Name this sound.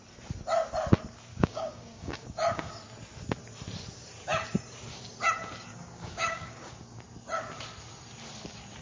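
dog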